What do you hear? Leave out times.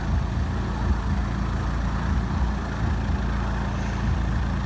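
A road vehicle's engine idling steadily, a low even rumble with no change in speed.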